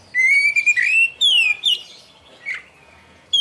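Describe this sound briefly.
Oriental magpie-robin (kacer) singing loudly: varied phrases of clear whistled notes that slide up and down, mixed with fast rattling trills, in bursts with short pauses between them.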